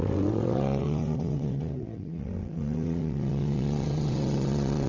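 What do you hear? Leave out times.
A loud car engine revved hard while the car slides on grass.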